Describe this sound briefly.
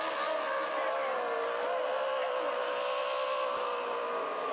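NASCAR Cup car's V8 engine held at high revs during a burnout, its pitch wavering up and down as the throttle is worked, over the hiss and squeal of the spinning rear tyres.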